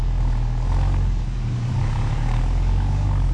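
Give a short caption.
Dodge Viper V10 engine running while the car drives slowly in traffic. The deep exhaust note swells a few times as the throttle opens and eases off, with some wind noise over it.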